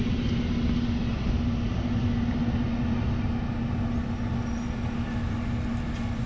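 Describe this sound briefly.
Scania city bus's diesel engine idling while the bus stands still, a steady low hum and rumble heard from outside the bus body.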